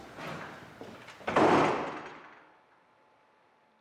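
A door swinging shut with a single bang about one and a half seconds in, echoing briefly in the bare room before it dies away.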